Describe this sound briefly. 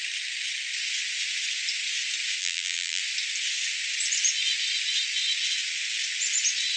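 Small wild songbirds giving short, high, scattered chirps and calls, with a few quick runs of repeated notes, over a steady high hiss.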